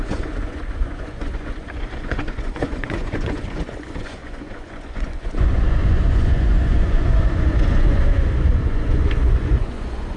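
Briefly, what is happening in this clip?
Trek Remedy 9.7 full-suspension mountain bike riding downhill on a rough trail: tyres and frame rattling over stones, with wind rushing over the camera microphone.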